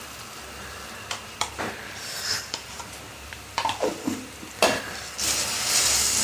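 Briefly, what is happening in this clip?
Ghee sizzling in a nonstick pan of grated carrot halwa as a silicone spatula stirs it through.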